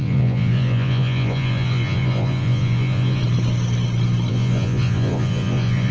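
Small fishing boat's engine running steadily at cruising speed, a constant low hum of unchanging pitch, with a hiss of wind and water rushing past.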